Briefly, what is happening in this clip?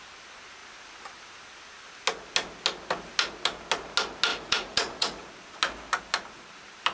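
Hammer driving nails into a wooden wall frame.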